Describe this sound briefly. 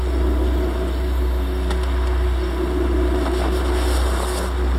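Dark ambient drone: a steady deep low hum under several sustained tones.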